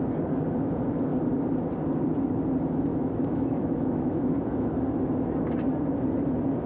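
Airbus A320 cabin noise at a window seat in flight: a steady drone of the engines and rushing air, with a strong low hum and no change in level.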